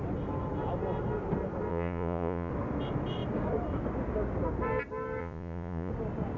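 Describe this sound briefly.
Busy street traffic: a steady rumble of engines with car horns honking now and then.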